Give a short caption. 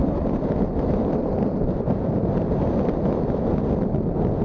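Strong wind buffeting the camera microphone: a loud, steady, low rumble.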